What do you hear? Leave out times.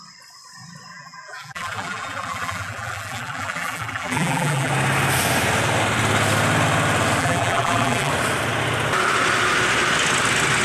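Street traffic noise.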